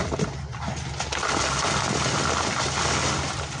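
Dry oak leaves pouring out of a tipped plastic nursery pot into a cardboard box: a crackling rustle that swells about one and a half seconds in and dies away near the end.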